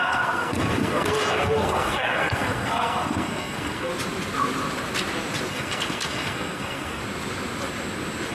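Players' shouts and a few thuds of a football being kicked on artificial turf inside an inflatable sports dome. A call trails off at the start, then sharp knocks and brief shouts come over the next few seconds, after which it grows quieter with only a few isolated knocks.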